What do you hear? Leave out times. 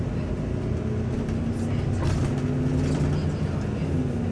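Volvo B9TL double-decker bus's six-cylinder diesel engine running under way, heard from inside on the upper deck, its note rising and falling as the bus speeds up and eases off. A few sharp knocks from the bus body come through.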